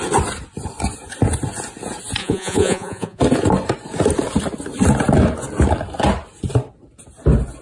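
Cardboard box being opened and handled: irregular rustling, scraping and light knocks as the lid comes off and the contents are lifted out.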